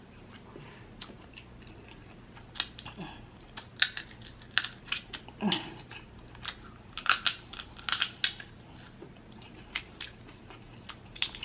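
Dungeness crab leg shells being cracked and pulled apart by hand, with eating sounds: irregular sharp cracks and clicks, sparse at first and thickest about a third of the way in and through the middle.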